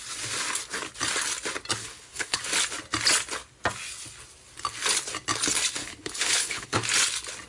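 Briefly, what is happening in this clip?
Hands kneading and squeezing slime in a bowl.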